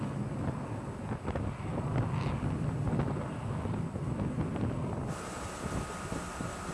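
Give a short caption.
Wind buffeting the microphone over a steady low rumble.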